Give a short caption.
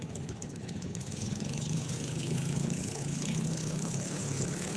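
Garden tractor engine running hard under load while pulling a weight-transfer sled, its pitch wavering as it sags and recovers.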